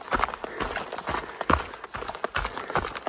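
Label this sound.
footsteps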